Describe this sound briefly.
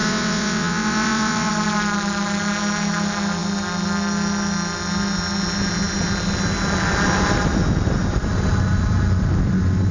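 Electric motors and propellers of a multirotor drone, heard through its onboard camera: a steady whine whose pitch wavers with the throttle.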